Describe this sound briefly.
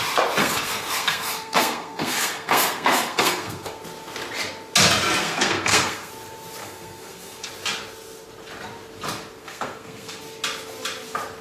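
Wallpaper being handled and smoothed by hand onto a wall: paper rustling and rubbing.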